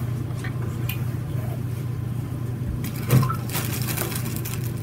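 Low, steady room hum. About three seconds in, a single thump, then a couple of seconds of faint crinkly rustling.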